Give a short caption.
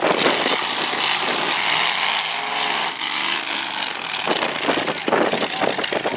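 Several demolition derby cars' engines running and revving in a dirt arena, with repeated sharp bangs of the cars ramming into each other.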